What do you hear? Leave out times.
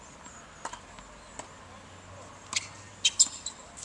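Tennis ball being hit and bouncing on a hard court.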